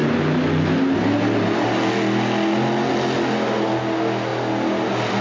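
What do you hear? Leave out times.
Monster truck engine revving hard, its pitch stepping up and down.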